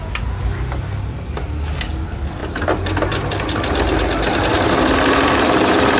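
Electric domestic sewing machine stitching a seam across folded fabric. After a few light clicks as the fabric is set under the foot, it starts about two and a half seconds in, and the fast stitching rhythm grows louder toward the end.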